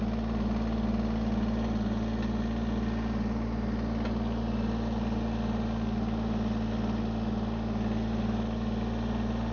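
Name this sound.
tractor engine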